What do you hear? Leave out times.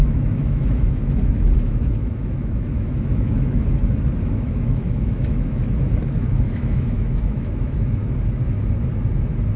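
Steady low rumble of a car driving, heard from inside the cabin: engine and tyre noise on a wet road.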